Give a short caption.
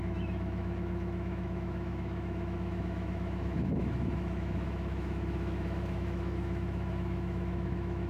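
Narrowboat's diesel engine running steadily at cruising revs.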